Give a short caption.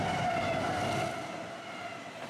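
Intermodal freight train passing close by.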